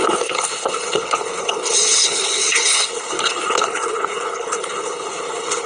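Underwater sound of a scuba diver's breathing gear: scattered sharp clicks and crackles, with a hiss lasting about a second from roughly one and a half seconds in, over a faint steady hum.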